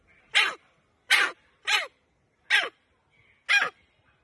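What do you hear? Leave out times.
Macaque calling.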